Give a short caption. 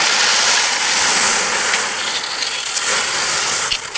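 Cross-country skis and poles hissing and scraping over crusted spring snow, with crunching and clicking. The snow is frozen hard on top from the night frost.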